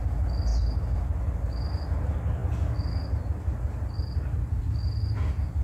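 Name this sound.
insect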